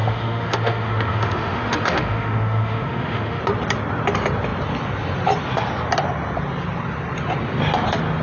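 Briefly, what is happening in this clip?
A few sharp metal clicks and knocks as a wrench turns a teflon-taped threaded fitting into the top of a water pump housing.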